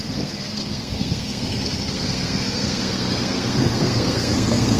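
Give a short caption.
A car driving: a steady low engine hum and road noise heard from inside the car.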